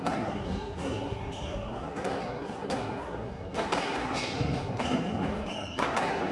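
Squash rally: repeated sharp smacks of the ball off racquets and the court walls, with short high squeaks of court shoes on the hardwood floor.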